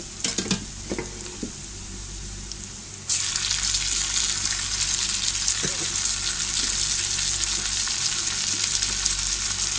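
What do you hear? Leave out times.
A steel spoon stirs and scrapes onions and green chillies frying in oil in an aluminium pan: sharp clicks of spoon on pan over a light sizzle.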